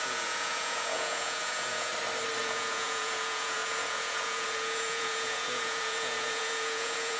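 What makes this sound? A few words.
electric drill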